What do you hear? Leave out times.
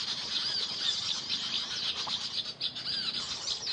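Small birds chirping in a dense, continuous chorus of quick high chirps.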